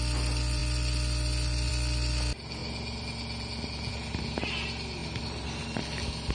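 Small DC motor running steadily at about 6 volts, a constant electric hum with a higher whine, which cuts off abruptly about two seconds in. After that comes quieter room tone with a couple of faint clicks.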